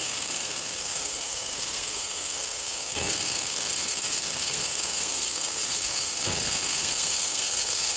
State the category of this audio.
Sound effects > Objects / House appliances